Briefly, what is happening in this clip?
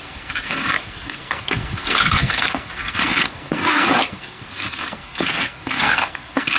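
Irregular scraping and knocking, short uneven strokes with sharp clicks among them, as of hands-on work with tools or materials.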